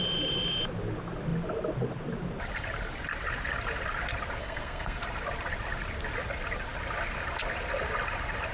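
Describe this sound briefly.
Underwater ambience picked up through an action camera's waterproof housing: a faint, steady crackle with scattered clicks.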